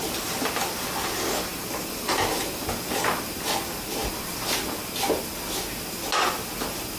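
Small clicks and taps of a brass hose fitting and plastic tubing being handled and screwed together, with one louder click about six seconds in as pliers are brought to the fitting.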